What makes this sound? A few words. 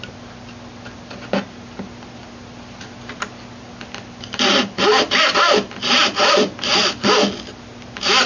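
file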